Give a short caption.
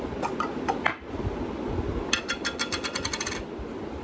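Small clicks and knocks of objects being handled.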